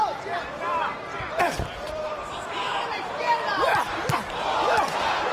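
Boxing gloves landing punches during a flurry in the ring, a few sharp smacks heard over a noisy arena crowd: one near two seconds in and two close together about four seconds in. Shouting voices from ringside and the crowd run underneath.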